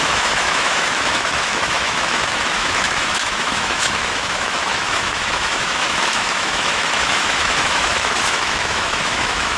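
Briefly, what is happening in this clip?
Steady heavy rain falling as an even hiss.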